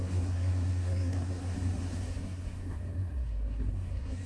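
Steady low machinery rumble inside a small elevator aboard a car ferry, with a brief sharp noise near the end.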